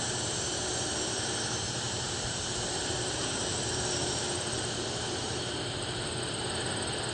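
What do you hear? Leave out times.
Steady high-pitched insect chorus, like crickets.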